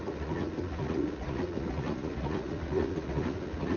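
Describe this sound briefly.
Old horizontal single-cylinder stationary diesel engine with a large flywheel, running steadily with an even, repeating knock, driving a belt to a water-pump pulley.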